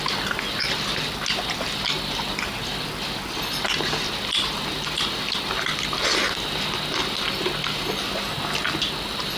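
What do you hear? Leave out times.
Close-up eating sounds of two people chewing rice and chicken leg pieces eaten by hand.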